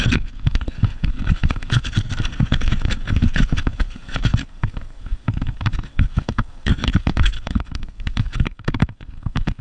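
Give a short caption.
Mountain bike clattering and rattling as it descends a rough, stony grass trail: a dense, irregular run of knocks and clicks from tyres hitting stones, chain slap and the frame jolting, over a steady low rumble.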